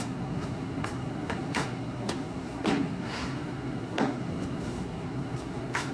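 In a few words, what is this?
taps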